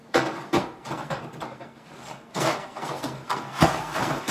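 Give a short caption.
Kitchen clatter: a run of knocks, clacks and rattles as kitchen cabinets and drawers are opened and shut and cookware is handled.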